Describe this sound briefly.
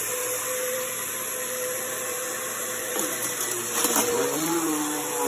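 Bissell bagless upright vacuum cleaner running on a shaggy rug: a steady motor hum, with lower tones wavering as the load on the machine changes. A few short knocks are heard along the way.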